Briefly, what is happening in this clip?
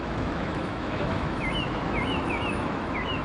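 City street traffic with a single-deck bus driving past: a steady rush of engine and tyre noise.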